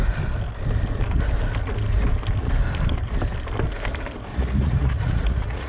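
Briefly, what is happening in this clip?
Wind rumbling on a body- or bike-mounted action-camera microphone during a mountain-bike ride, over steady tyre and riding noise.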